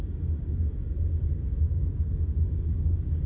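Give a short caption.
Steady low rumble of a car driving slowly, heard from inside the cabin.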